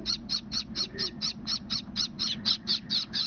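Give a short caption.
Gouldian finch nestlings begging for food.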